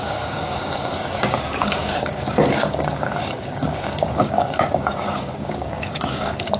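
A wooden spatula stirring rice, green peas and potatoes in water inside a pressure cooker pot: a soft watery swishing with scattered light knocks of the spatula against the pot.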